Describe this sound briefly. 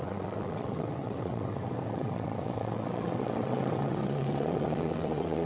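Light aircraft's piston engine and propeller heard from inside the cockpit at takeoff power.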